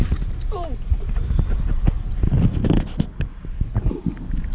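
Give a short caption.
Muffled sound of a camera held underwater.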